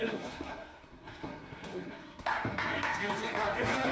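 Boxing gloves landing punches in sparring: a few sharp hits, the first coming suddenly about two and a half seconds in, over shouting voices echoing in the gym hall.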